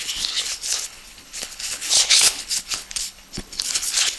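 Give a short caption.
Latex surgical gloves being pulled onto the hands and worked over the fingers, the rubber rubbing and stretching. It comes as irregular bursts of high-pitched rustling with sharp clicks scattered through.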